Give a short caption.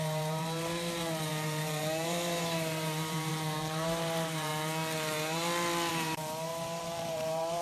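Small two-stroke engine of a gas string trimmer running at part throttle, its engine speed wavering slowly up and down.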